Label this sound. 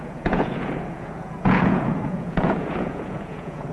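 gunshot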